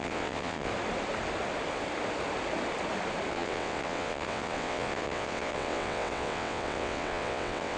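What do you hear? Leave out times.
Creek water pouring over a low weir, a steady loud rushing.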